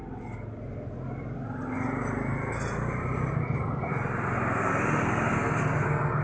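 A motor vehicle passing close by, its engine and tyre noise rising over a few seconds and then easing off near the end.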